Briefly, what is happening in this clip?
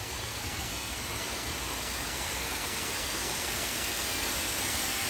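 A steady rushing noise with a low rumble underneath.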